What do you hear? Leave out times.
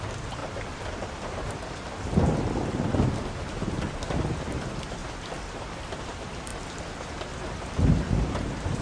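Steady rain falling on a wet paved street, an even hiss and patter.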